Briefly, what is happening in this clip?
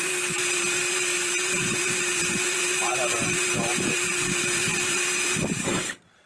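Cordless drill running steadily as it bores a pilot hole with a small bit through the metal roof of a shipping container.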